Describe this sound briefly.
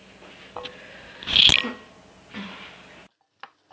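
Dough being kneaded by hand in a glass bowl.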